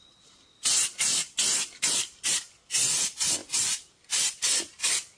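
Aerosol spray-paint can sprayed in short, quick bursts, about three a second, starting about a second in, each a sharp hiss that cuts off.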